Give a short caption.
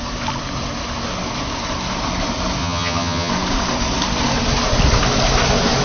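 Muddy floodwater rushing into a curbside storm drain opening. The noise of the water grows louder over most of the clip.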